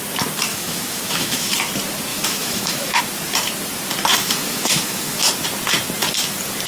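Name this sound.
kitten paws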